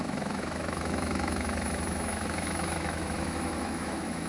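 Simrik Air AS350 B3 helicopter hovering and climbing with a sling load line hanging beneath it, its main rotor giving a fast, steady beat.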